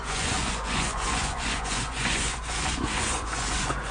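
Mini paint roller rolled back and forth over MDF panelling, laying on primer undercoat: a faint, rhythmic rubbing at about three strokes a second.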